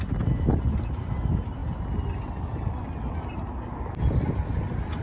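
Street noise: a continuous, uneven low rumble of traffic and wind on the microphone.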